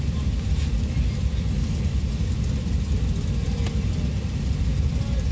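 Car engine running with a steady low rumble, heard from inside the cabin while the car creeps along in line.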